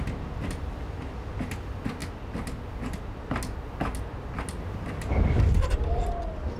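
Strong wind buffeting the microphone in a low rumble, gusting harder about five seconds in, over a run of sharp scratching clicks from a cat digging in its litter box.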